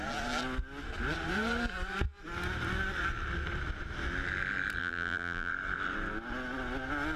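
2008 Yamaha YZ125 two-stroke single-cylinder motocross engine, heard from on board while racing, its pitch climbing and dropping as the throttle is worked, with a brief cut in the sound about two seconds in.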